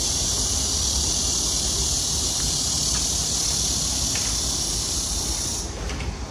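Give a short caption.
Steady hiss of heavy rain.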